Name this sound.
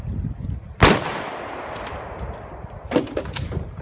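bangs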